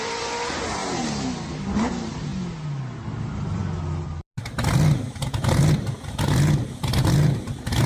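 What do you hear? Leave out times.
Supercharged V8 in a mid-1960s Corvette Stingray running with a heavy, uneven lope.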